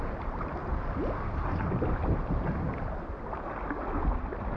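Water splashing and lapping around a sea kayak's hull and paddle as it is paddled, in small irregular splashes.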